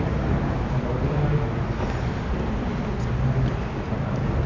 Northcote, Auckland, New Zealand - St. Mary's Catholic Church Before Mass
This is recording just 10 to 15 mins before mass starts where people are just walking in, they had a special gong that day I wish I could've recorded it.